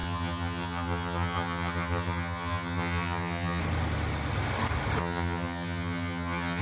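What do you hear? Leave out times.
1970 Chevrolet Chevelle SS's 454 LS6 big-block V8 starting up all at once and settling into a steady idle, its low note wavering slightly.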